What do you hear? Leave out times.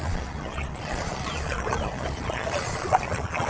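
River water lapping and splashing close by as a wader in hip waders moves through the current.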